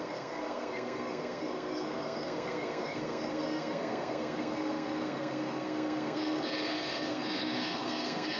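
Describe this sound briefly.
SBB passenger coaches hauled by a red Re 4/4 electric locomotive rolling slowly along the track, the wheels squealing in steady high tones over the rumble of the train.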